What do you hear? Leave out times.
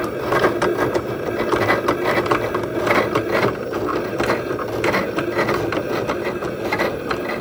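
A Cricut Explore cutting machine cutting a sheet of paper on its mat. The carriage motors whir in quick, irregular starts and stops as the blade head darts back and forth and the rollers shift the mat.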